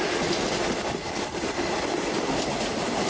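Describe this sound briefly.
A suburban electric multiple-unit train passes close, its wheels clattering over the rail joints and squealing on the track.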